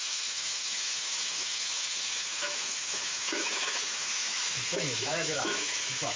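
Freshly added sliced onions and green chillies sizzling steadily in hot oil in an aluminium pot while they are stirred.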